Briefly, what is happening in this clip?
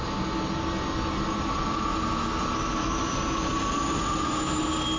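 Uijeongbu light-rail train standing at the platform, its electrical equipment giving a steady hum with several held tones.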